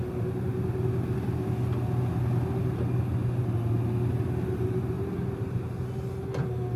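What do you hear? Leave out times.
Komatsu PC200 hydraulic excavator running steadily under load while digging and dumping soil, with a higher whine that comes and goes as the hydraulics work.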